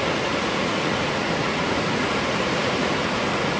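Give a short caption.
Swollen, flooding creek rushing past in a steady wash of water noise, mixed with falling rain.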